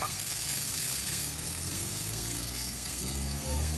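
Insects chirping in a fast, even pulse over a soft, steady hiss of food frying in a pan on a portable camping gas stove.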